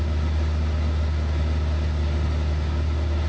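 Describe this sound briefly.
Van's RV-7's piston engine and propeller droning steadily in flight, heard from inside the cockpit.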